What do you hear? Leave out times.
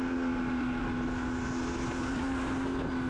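Go-kart motor running at speed through a lap.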